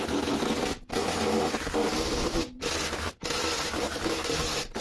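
Handheld power tool cutting through the rusted sheet metal of a Ford Fiesta's rear wheel arch, a steady rasping noise broken by four brief stops.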